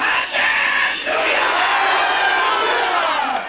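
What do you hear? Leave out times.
A large congregation of worshippers calling out loudly all at once, many voices overlapping and gliding up and down, with a couple of brief dips.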